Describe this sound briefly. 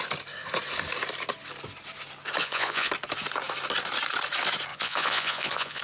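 Stiff paper of a folded origami lantern crinkling and rustling in the hands as it is opened out and shaped, with many small clicks and scrapes from the paper and a slim tool pushed inside it. A faint steady low hum sits underneath.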